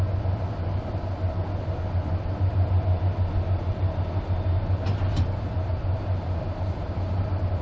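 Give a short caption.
Passenger train carriage heard from inside as it rolls into a station: a steady low rumble of wheels on track with a faint steady hum.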